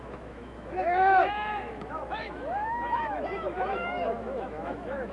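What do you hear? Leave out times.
Shouts and calls from voices around the soccer pitch, heard faintly and off-mic.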